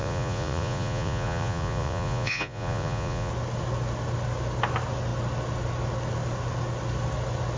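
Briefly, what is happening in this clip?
Meat sizzling on a tabletop barbecue grill under the steady hum of an overhead exhaust hood, with a few light clicks of tongs and chopsticks on the grill.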